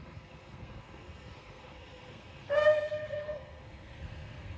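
Steam whistle of Bulleid West Country class locomotive 34092 City of Wells giving one short blast, under a second long, about two and a half seconds in, over the steady low rumble of the train.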